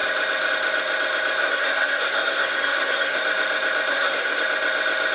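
Oil-film testing machine running under load: its electric motor turns the test ring against the weighted sample in 10W-40 motorcycle oil, a steady, even grinding whine.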